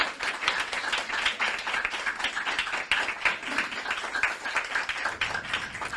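Audience applauding at the close of a poetry recitation, a dense patter of many hands that slowly thins out towards the end.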